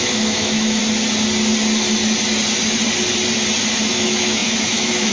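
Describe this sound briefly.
Automatic-loading CNC router and its dust-extraction system running: a steady machine hum with a constant tone and a hiss above it.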